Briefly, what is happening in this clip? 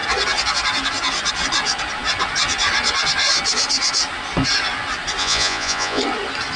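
Colored pencil scratching on paper in fast back-and-forth shading strokes, coming in runs with brief pauses between them.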